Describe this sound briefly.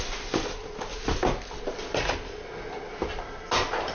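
A cardboard trading-card box being handled and pulled open by hand: irregular rustles, scrapes and flap sounds.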